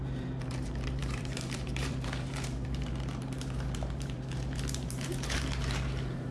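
Plastic packaging and paper crinkling and rustling as they are handled, in scattered irregular crackles, over a steady low hum.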